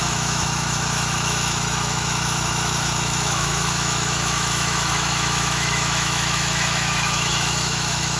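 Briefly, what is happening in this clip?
Small petrol engine of a portable rail track machine running steadily at an even speed.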